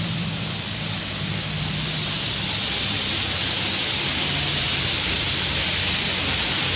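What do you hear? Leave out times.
Heavy rain and traffic on a wet road: a steady hiss of rain and tyres on wet asphalt, with the low hum of bus and truck engines passing.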